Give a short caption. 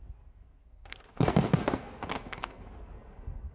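Aerial fireworks shells bursting in a professional display.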